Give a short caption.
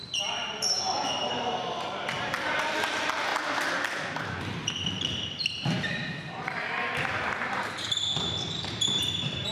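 Basketball game on a hardwood gym floor: the ball bouncing as players dribble, many short high-pitched sneaker squeaks, and indistinct players' voices, all in a large gym.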